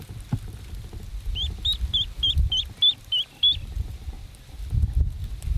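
Hatching mallard duckling peeping in short high peeps: a couple near the start, then a quick run of about eight about one and a half seconds in. Low wind rumble on the microphone runs underneath.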